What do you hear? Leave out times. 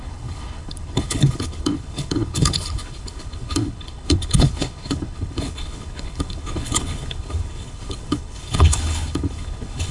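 Hand tools and parts handled under a car's dashboard: irregular metallic clicks, knocks and scraping from a screwdriver working at a bracket, with a few louder knocks.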